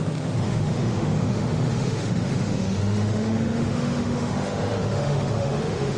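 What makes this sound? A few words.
race car engines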